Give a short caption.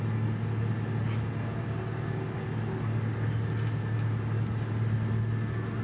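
Heavy diesel engines of a SANY paver and a 25-ton dump truck running steadily at work, a constant low drone with a few light clicks as the truck tips crushed-stone base course into the paver's hopper.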